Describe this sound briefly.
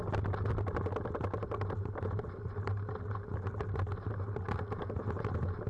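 Bicycle rolling fast over bumpy grass: a loud, steady rumble with many rattles and knocks from the bike and its handlebar camera mount.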